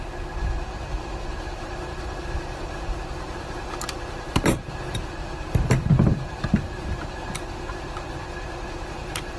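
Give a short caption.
Scattered metal clicks and knocks from locking pliers and hand tools handling a small plastic fuel pump being worked open.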